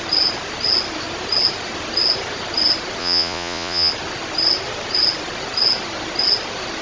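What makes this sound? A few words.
cricket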